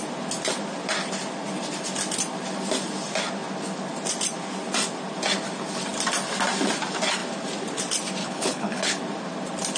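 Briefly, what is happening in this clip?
A metal squeeze-handle disher scraping and clinking against a stainless-steel mixing bowl as cupcake batter is scooped out, giving irregular clicks and knocks. A steady low hum runs underneath.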